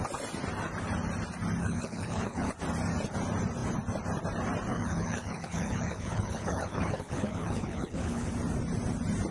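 Tracked armoured vehicles' engines running steadily at close range, a deep continuous drone, with wind buffeting the microphone.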